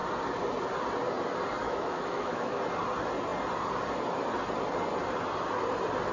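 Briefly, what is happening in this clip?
AGARO 2000-watt hair dryer running with its diffuser attachment fitted, giving a steady rush of blown air and motor noise.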